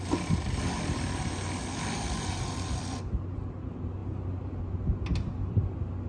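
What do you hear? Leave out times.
Milwaukee Fuel cordless ratchet whirring as it backs a screw out of a riding lawn tractor's fuel tank.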